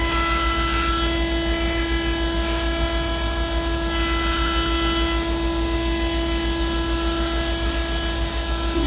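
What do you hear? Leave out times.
CNC plasma table's Z-axis stepper motor whining at one steady pitch as it slowly lowers the torch for a probe touch-off.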